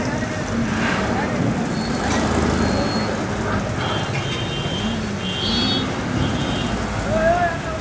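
Busy ferry-ghat bustle: a steady low engine rumble with people's voices calling out over it. Two short high-pitched beeps come in the middle, and a louder shout comes near the end.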